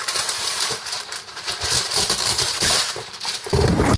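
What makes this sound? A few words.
baking paper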